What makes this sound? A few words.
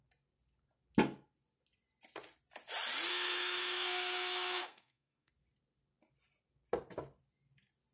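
power driver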